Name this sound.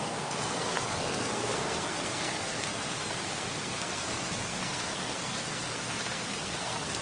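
hiss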